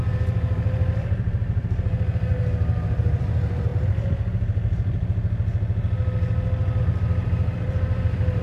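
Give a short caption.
John Deere tractor engine running steadily.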